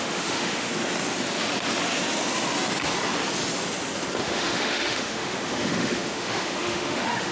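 Steady rushing wind while riding an open chairlift, with a few faint clicks scattered through.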